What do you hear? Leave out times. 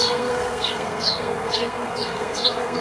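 Honeybees buzzing at flowers: a steady low hum.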